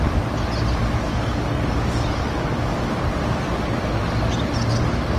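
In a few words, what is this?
wind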